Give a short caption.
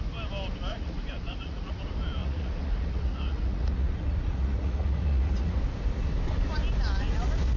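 Diesel-electric locomotives of a CSX intermodal train approaching, a deep engine rumble growing steadily louder as the lead units draw close.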